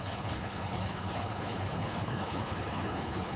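Diesel engine of a DR class 772 railbus (Ferkeltaxe) running with a steady low drone as the railcar rolls slowly toward the platform.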